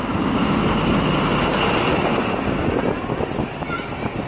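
Diesel XPT passenger train pulling into the platform at close range: the power car passes, then the carriages roll by with a dense low rumble and many quick clicks of wheels on the rails. One sharper click stands out about two seconds in.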